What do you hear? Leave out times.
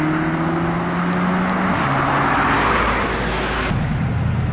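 Several modified cars in turn accelerating away, their engine notes climbing and dropping back through gear changes.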